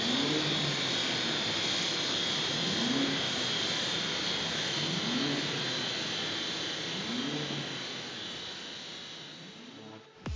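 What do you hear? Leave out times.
BMW G80 M3 twin-turbo straight-six on a chassis dyno in a baseline power run.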